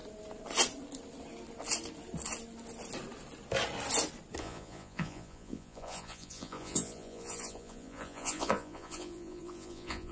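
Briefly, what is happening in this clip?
A person eating instant fried noodles close to the microphone: slurping noodles, wet chewing and lip smacks.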